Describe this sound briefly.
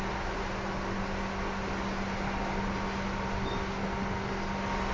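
Tobu 10030 series electric train running, heard from inside the car: a steady rumble of wheels on rails with a motor and gear whine that rises slowly in pitch as the train gathers speed.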